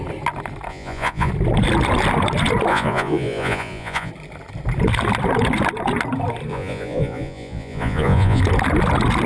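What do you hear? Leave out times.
Scuba diver breathing through a regulator underwater.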